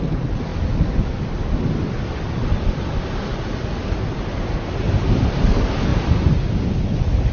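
Ocean surf: waves breaking and washing up over sand and rocks, with wind buffeting the microphone. A wave's hiss swells about five and a half seconds in, and the rumble grows louder near the end.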